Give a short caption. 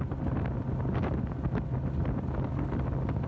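Bass boat under way: the outboard engine runs with a steady, even drone while wind buffets the microphone in constant gusts.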